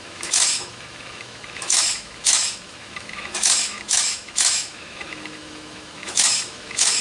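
DSLR camera shutter firing eight times at uneven intervals, each a short sharp click. It is one photo per trigger as the spinning photo tray sets off the camera's wired infrared remote, taking the object from one angle after another.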